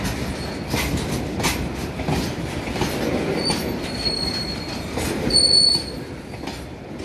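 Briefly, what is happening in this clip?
Freight train tank wagons rolling past close by: steady wheel rumble with an irregular clatter of wheels over rail joints.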